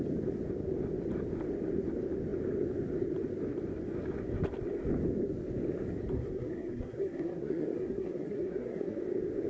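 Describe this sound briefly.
Steady rushing noise of wind and sea at the microphone.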